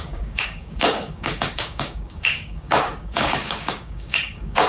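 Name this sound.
clicks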